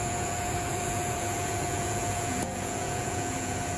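TIG welding arc on 316L stainless steel pipe, hissing steadily with a constant hum under it as the cap pass is laid and filler rod is fed in. The sound dips slightly about two-thirds of the way through.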